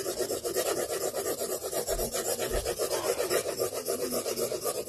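Graphite pencil rubbing back and forth on drawing paper in quick, even shading strokes, about five a second; faint and steady.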